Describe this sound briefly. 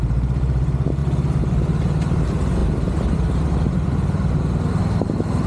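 Motorcycle engine running steadily while riding along a street.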